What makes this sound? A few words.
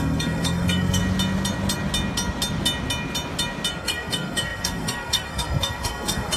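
crossing bell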